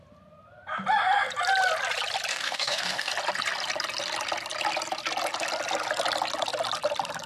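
Water pouring from a garden hose wand into a ceramic water dish, splashing as the bowl fills. It starts about half a second in and stops shortly before the end.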